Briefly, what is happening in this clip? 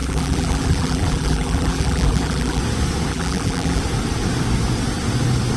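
Ornamental fountain jets splashing steadily into the basin as a constant wash of falling water.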